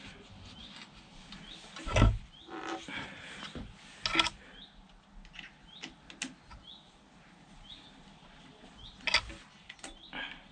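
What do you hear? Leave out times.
Scattered clicks and knocks of hand tools and metal hose clamps being worked on a motorcycle's coolant hoses.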